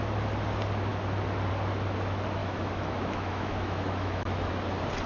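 Steady rush of stream water flowing over and between rock ledges, with a low steady rumble underneath.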